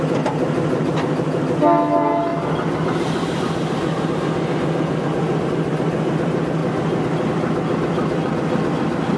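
GE C30-7A diesel-electric locomotive moving off slowly with its diesel engine running steadily. The locomotive sounds one short horn blast about one and a half seconds in.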